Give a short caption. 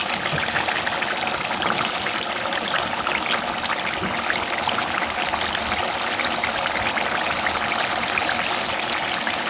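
Chicken livers sizzling as they fry in oil in a pot: a steady hiss with a few sharp pops.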